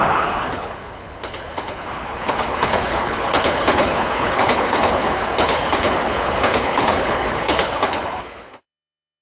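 A car passing close by, then a train running along an elevated track with a steady clickety-clack of wheels over the rail joints. The sound cuts off suddenly about eight seconds in.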